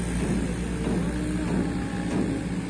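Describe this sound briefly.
Diesel farm tractor pulling two trailers loaded with sugarcane, its engine running at a steady pitch.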